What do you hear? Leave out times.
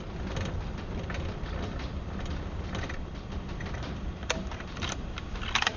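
Truck driving along a rough dirt track, heard from its open back.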